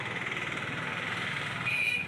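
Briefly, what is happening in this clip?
A motor vehicle passing in the street, swelling up and fading away.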